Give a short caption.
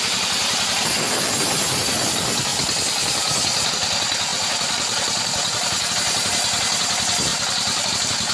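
Single-cylinder horizontal diesel engine running steadily with a fast, even beat, turning the V-belts that drive a sawmill bandsaw.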